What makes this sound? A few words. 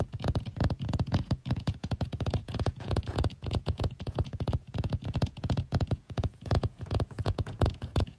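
tapping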